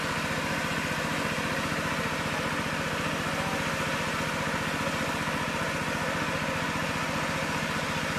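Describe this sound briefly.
A small engine running steadily at an even speed, with no change in pitch or level.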